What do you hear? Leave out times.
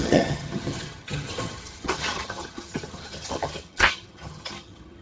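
Cardboard shipping box being opened by hand: flaps pulled back and scraped, with irregular rustling and a few sharper knocks.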